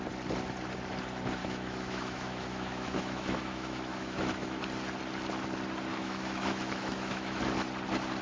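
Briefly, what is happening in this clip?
Small motorboat's engine running at a steady speed while under way.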